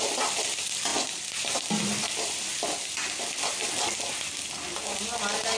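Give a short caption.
Sliced onions and chillies sizzling in hot oil in a metal kadai, stirred with a steel spoon that scrapes and knocks against the pan.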